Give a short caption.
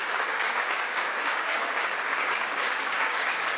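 Audience applauding steadily.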